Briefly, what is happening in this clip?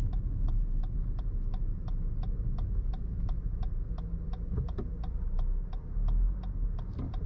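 Inside the cabin of a 2022 Lexus NX 350 (2.4-litre turbocharged four-cylinder) on the move: a steady low rumble of road and engine noise.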